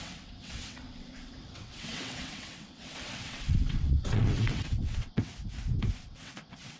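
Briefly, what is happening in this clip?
Paint roller spreading fiberglass resin across a timber floor sheet: soft, repeated swishing strokes.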